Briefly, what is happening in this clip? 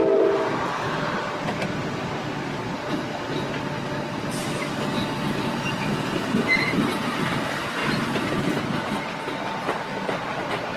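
Amtrak passenger train with a diesel locomotive rolling through a rail yard, its engine and wheels running steadily on the rails.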